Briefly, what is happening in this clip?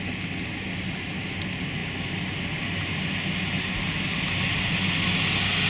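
A vehicle driving through deep floodwater, its engine humming low under the hiss of water spraying off its tyres.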